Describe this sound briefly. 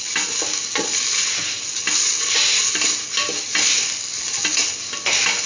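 Onion, tomato and dried red chillies sizzling in hot oil in a stainless steel pot, as a spatula stirs them. The sizzle is steady, with frequent irregular scrapes and taps of the spatula on the metal.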